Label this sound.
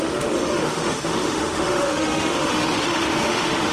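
propane torch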